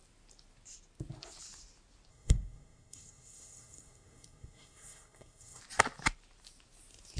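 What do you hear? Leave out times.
Gloved hands handling an iPhone 12, its box and the paper insert.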